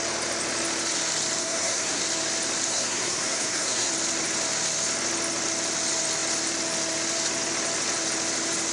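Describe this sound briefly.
Zmaj 214 corn picker and the tractor driving it, running steadily while harvesting maize: an even machine drone with a constant hum over a band of hiss.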